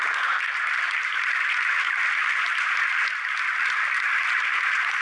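Applause: many people clapping their hands, breaking out suddenly and then going on steadily.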